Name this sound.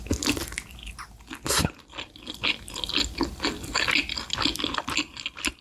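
chewing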